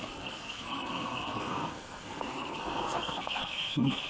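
A steady, high-pitched insect chorus buzzes over soft rustling of brush. About four seconds in there is a single sharp, low thump, the loudest sound.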